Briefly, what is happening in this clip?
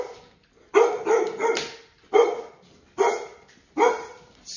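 Dog barking repeatedly.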